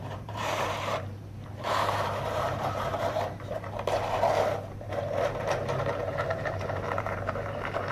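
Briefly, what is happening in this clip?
Small battery-powered toy truck's motor and gears whirring steadily as the truck rolls across a tile floor, cutting out briefly several times.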